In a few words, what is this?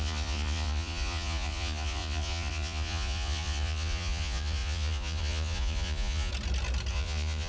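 boat engine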